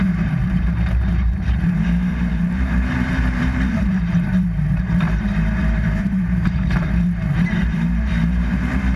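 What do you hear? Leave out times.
2015 Polaris RZR XP 1000's parallel-twin engine running hard while racing.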